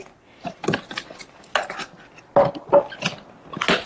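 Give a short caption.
Someone drinking from a beer bottle close to a phone's microphone: irregular gulps, lip and bottle clicks.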